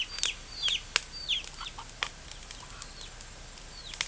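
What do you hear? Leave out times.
Chicks peeping continuously in rapid, short, downward-sliding notes, with a hen clucking now and then.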